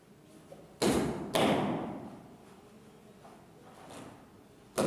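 Three sharp slaps from a pencak silat performer's movements, two about half a second apart about a second in and a third near the end, each with a short echo.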